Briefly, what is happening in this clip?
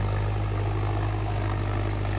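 Mahindra tractor's diesel engine running steadily while it pulls a rotavator through stubble.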